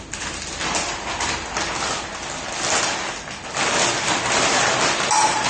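Thin plastic bag crinkling and rustling as a monitor stand part is pulled out of it, with one sharp crackle about five seconds in.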